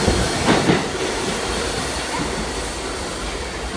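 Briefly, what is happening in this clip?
R68A subway train departing, its wheels clacking over the rail joints with a few sharp knocks; the running noise fades steadily as the train pulls away into the tunnel.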